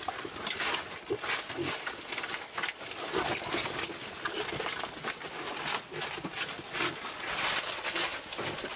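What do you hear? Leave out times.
Wild boar and piglets feeding on a pile of fresh leaves: dense crunching, tearing and rustling of leaves being chewed, with short calls here and there.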